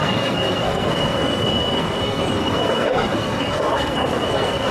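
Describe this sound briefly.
Slow train of goods vans and a diesel locomotive rolling over the crossing, its wheels squealing in one long, slightly wavering high whine over a steady rumble.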